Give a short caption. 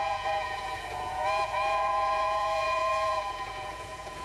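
Garratt articulated steam locomotive sounding its whistle.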